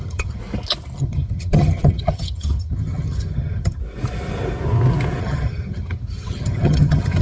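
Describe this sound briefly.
Rustling, scraping and bumping of someone rummaging and reaching over the seats inside a car.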